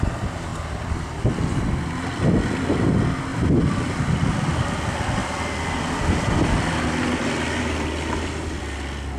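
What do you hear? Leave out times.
Jeep Cherokee (Liberty) SUV engine running steadily as it drives through soft dune sand.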